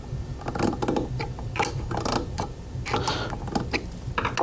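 Flathead screwdriver prying a Teflon end cap off a finned metal reaction chamber: scattered light clicks and short scrapes of the steel tip against the fins and cap, with a louder clatter near the end.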